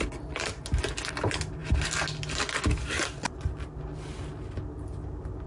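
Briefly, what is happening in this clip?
Kitchen prep sounds.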